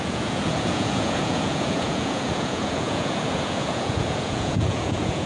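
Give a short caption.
Sea surf washing onto a sandy beach, a steady rush, with wind on the microphone.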